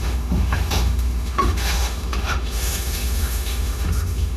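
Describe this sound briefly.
A bun burger sizzling faintly as it toasts on a hot iron tawa. A slotted metal spatula scrapes and clicks against the griddle a few times, sharply, as the burger is lifted off.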